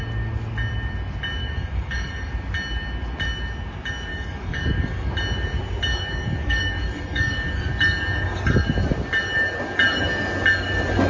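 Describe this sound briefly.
Tri-Rail diesel commuter train arriving at the station.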